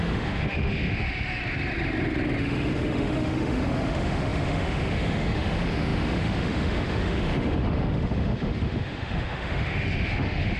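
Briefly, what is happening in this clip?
Go-kart engine running at speed, heard from on board the kart, with the level dipping briefly a few times.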